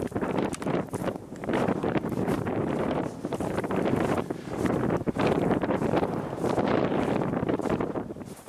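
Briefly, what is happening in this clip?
Wind buffeting the microphone: a loud, continuous rushing that rises and falls in gusts, with brief lulls.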